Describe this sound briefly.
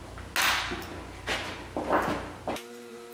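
Light, irregular clicks, taps and short scrapes of hand tools and small hardware against laminated chipboard and plywood panels as a cupboard carcass is put together by hand, with a few sharper clicks among them.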